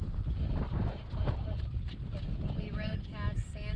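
Gusty wind buffeting the microphone aboard a sailboat under sail, a steady low rumble throughout. A person's voice comes in briefly near the end.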